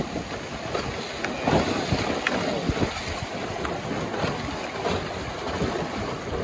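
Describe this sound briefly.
River water rushing and lapping around a raft, with wind gusting on the microphone and scattered small splashes and knocks.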